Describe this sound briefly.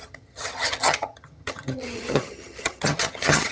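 Plastic toy packaging and blister-wrapped blind-box packs rustling and crinkling as they are rummaged through in a plastic tub, in irregular crackles.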